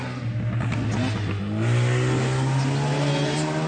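Off-road vehicle engine running, its pitch climbing about halfway through as it revs up, then holding steady.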